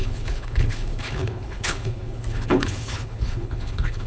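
Stylus tapping and scratching on a tablet screen as words are handwritten: scattered soft taps and two longer scratchy strokes in the middle, over a steady low hum.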